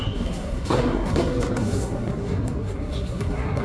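Tennis rally on an indoor hard court: a sharp racket-on-ball strike about a second in is the loudest sound, followed by a few lighter knocks of the ball and players' feet. A short high squeak comes just before it, over the steady hum of the indoor hall.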